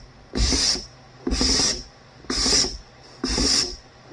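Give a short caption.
Steel card scraper drawn over a cedar board, taking fine shavings.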